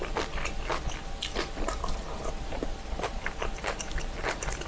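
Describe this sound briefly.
Close-miked mouth sounds of a person chewing braised kimchi and rice.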